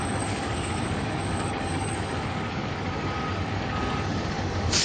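Fire engine's diesel engine running steadily with a low rumble, a faint beeping warning tone repeating about once a second over it. Near the end a sharp, short burst of air hiss.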